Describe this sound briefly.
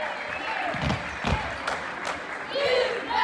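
Basketball game sound in a school gym: a ball bouncing on the hardwood court and shoe and play knocks under continuous crowd and player voices and shouts.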